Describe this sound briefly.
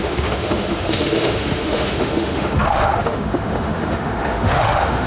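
A horse pulling a cart through tall weeds: stems brushing and swishing against the harness and cart over a steady low rumble of rolling.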